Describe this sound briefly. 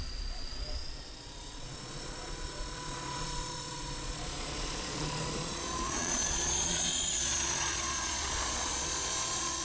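HK-450 electric RC helicopter in flight.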